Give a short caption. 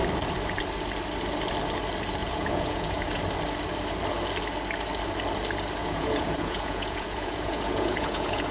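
Steady trickle of running water with a low hum underneath, and a few faint clicks scattered through it.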